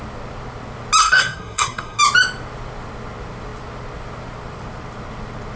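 A quick run of short, high-pitched squeaks in three pairs, starting about a second in.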